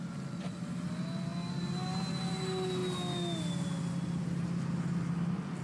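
Electric motor and propeller of a ParkZone P-51 Mustang RC plane on a 4S battery flying past overhead: a whine that swells and then falls in pitch as the plane passes, between about one and four seconds in, over a steady low hum.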